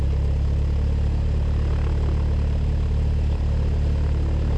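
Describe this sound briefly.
Cessna Cardinal's piston engine and propeller running at low taxi power, a steady drone.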